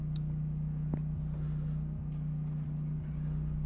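Steady low hum of an engine running, with a few faint knocks and taps over it.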